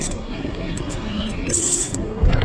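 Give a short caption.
Spinning fishing reel being cranked by hand in short spurts, its gears and bail whirring and clicking.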